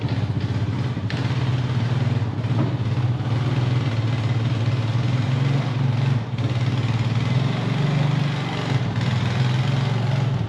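A vehicle engine running steadily at a low, even pitch, with small rises and falls in level.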